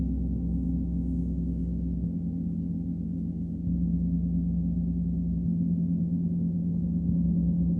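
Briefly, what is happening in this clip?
Large hammered gongs played with soft mallets, ringing as one continuous deep drone with a pulsing low hum.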